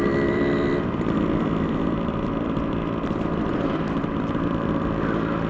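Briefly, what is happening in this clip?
Yamaha RX100's two-stroke single-cylinder engine running through a custom expansion-chamber exhaust while riding.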